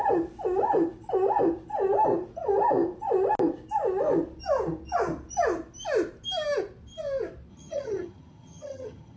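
Golden retriever howling in a rhythmic, siren-like wail, about two wavering howls a second. Midway the howls become falling glides and fade, ending in a few short whimpers.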